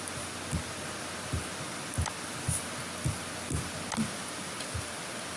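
Computer mouse clicking: several faint, sharp clicks at irregular intervals.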